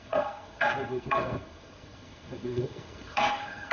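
Hammer driving nails into a wooden post and plank: three sharp, ringing blows about half a second apart, a pause, then two more blows near the end.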